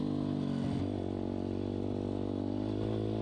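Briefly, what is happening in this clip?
MRF 140 RC-Z pit bike's single-cylinder four-stroke engine under way while riding.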